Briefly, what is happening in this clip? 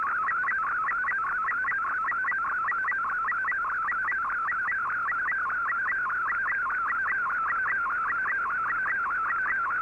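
Shortwave Radiogram's MFSK picture transmission received on an Icom IC-R8600: a continuous, rapidly warbling tone as a colour image is sent line by line.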